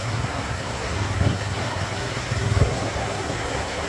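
Motorcycle riding at a steady speed: a steady engine hum mixed with wind and road noise.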